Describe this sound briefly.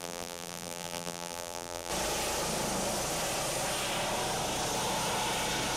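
Eurocopter EC135 helicopter climbing away overhead: a loud, steady mix of turbine whine and rotor noise with a thin high whine held throughout.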